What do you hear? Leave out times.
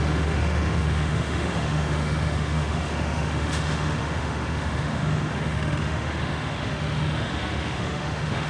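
City road traffic heard from a moving car: a steady engine and tyre drone.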